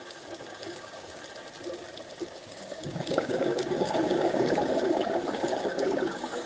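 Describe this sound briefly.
Scuba diver breathing through a regulator underwater.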